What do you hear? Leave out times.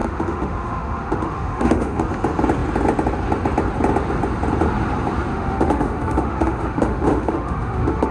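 Odakyu 1000 series electric train running, heard from inside the front car: a steady wheel-on-rail rumble with frequent short clicks and knocks from the track.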